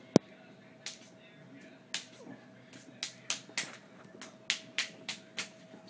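A series of about a dozen short, sharp clicks and taps. A single loud click comes under half a second in, then a quicker run of clicks, about three a second, follows from about three seconds in.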